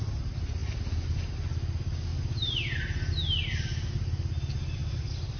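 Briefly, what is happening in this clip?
A steady low rumble runs throughout.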